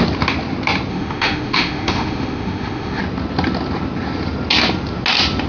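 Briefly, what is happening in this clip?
Irregular clicks and knocks of plastic toy parts being handled on a tabletop.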